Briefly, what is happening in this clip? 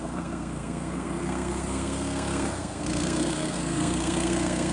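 A small engine running as the vehicle is driven, its pitch rising and falling with the throttle.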